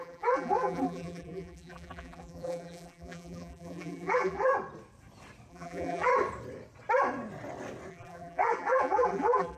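Dogs barking during rough play-fighting: short clusters of two to four quick barks and yips, repeated several times with brief quiet gaps between.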